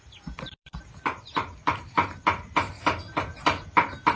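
Steady rhythmic clicking, about three clicks a second, starting about a second in and getting louder after that.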